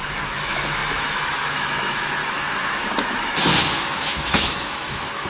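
Plastic bags rustling and bumping as they are loaded into a car's trunk, with a burst of rustling a little past halfway and a sharp knock soon after, over a steady background hum.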